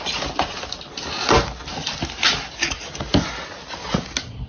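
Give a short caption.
Cardboard soundbar box being handled and opened on a hard floor: a few sharp knocks with light scraping and rustling.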